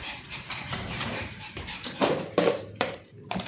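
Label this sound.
dog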